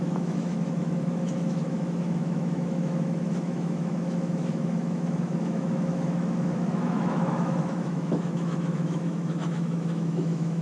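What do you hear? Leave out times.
Scraping and rubbing of acetone-and-alcohol-softened traction-mat adhesive off a jet ski's gel coat deck with a wooden scraper, with a few sharp clicks, over a steady low hum.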